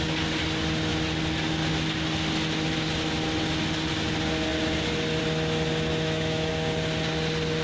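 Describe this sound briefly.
JLSD1500 sawdust machine and its production line running.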